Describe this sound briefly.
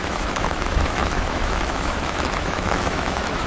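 Steady rain falling on a tent, heard from inside: a constant hiss with many separate drop taps on the fabric.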